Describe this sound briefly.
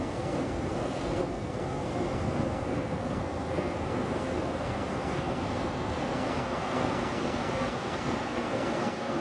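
Steady, loud mechanical rumble of metro-station escalators running.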